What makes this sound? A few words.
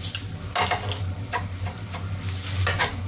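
wrench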